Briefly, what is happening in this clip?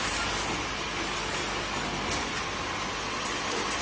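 Automatic spout-pouch filling and capping machine running: a steady, dense mechanical din of the turntable, conveyor and capping heads at work.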